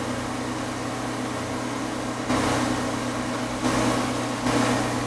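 Steady low electrical hum, with a few soft handling noises as a hand wheel is pushed onto a Sherline mill's lead screw and an Allen key is worked at its end screw.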